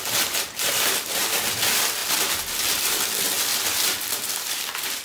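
Plastic poly mailer bag crinkling and rustling as it is torn open by hand and a boxed item is pulled out, with many sharp crackles.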